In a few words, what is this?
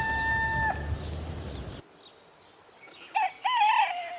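rooster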